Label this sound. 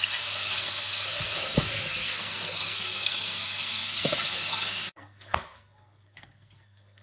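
kitchen tap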